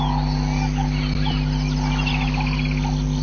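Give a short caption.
Outdoor chorus of many birds and frogs calling at once.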